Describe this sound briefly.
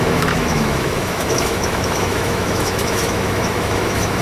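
Bus engine and road noise heard from inside the passenger cabin, cruising steadily on a highway.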